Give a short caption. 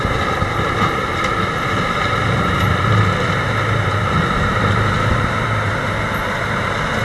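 Tractor engine running steadily under load, driving a rear-mounted forestry mulcher working through brush and stumps, with a steady whine over a low rumble. A few sharp knocks cut through.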